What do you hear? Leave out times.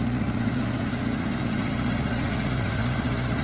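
Mahindra Yuvo 585 DI tractor's four-cylinder diesel engine running steadily under load while it drives a rotavator through wet paddy soil.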